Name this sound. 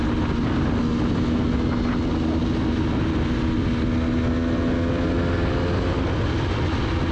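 motorcycle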